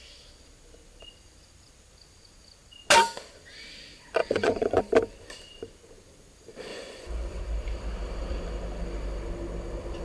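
Air rifle shot about three seconds in, a single sharp crack over faint insect chirping. About a second later comes a short flurry of rustling and knocks, and near the end a steady low rumble sets in.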